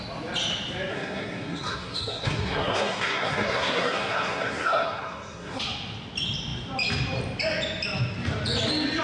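Basketball dribbled on a hardwood gym floor during play, with many short, high sneaker squeaks as players cut and stop, all echoing in the large hall.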